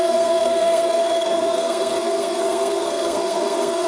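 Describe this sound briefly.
Hydraulic circular cold saw running and cutting through a square metal bar under coolant: a steady machine hum with a high, even whine.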